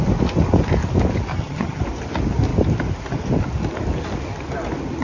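Footsteps on the planks of a wooden boardwalk, irregular and quick, with wind buffeting the microphone.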